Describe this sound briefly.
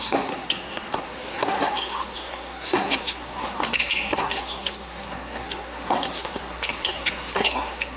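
Tennis rally on a hard court.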